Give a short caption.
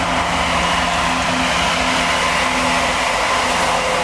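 Norfolk Southern freight train passing close by.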